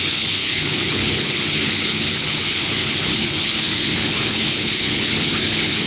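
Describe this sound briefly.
Optima OGB80120 plastic shredder running while plastic offcut strips are fed into it by conveyor: a loud, steady machine noise with a strong hiss over a low hum.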